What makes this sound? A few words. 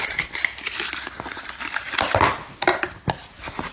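paper packaging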